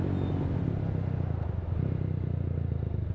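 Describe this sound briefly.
Motorcycle engine running as the bike is ridden.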